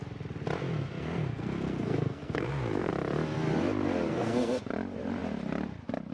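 Two dirt bike engines revving hard under load on a steep, rutted climb, their pitch rising and falling again and again with the throttle.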